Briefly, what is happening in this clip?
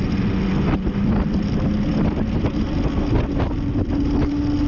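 Wind buffeting the microphone and road rumble from an MS Energy X10 electric scooter riding along a street, with a faint low motor whine that drifts up and down in pitch.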